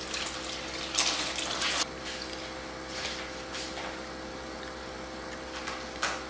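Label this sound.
faucet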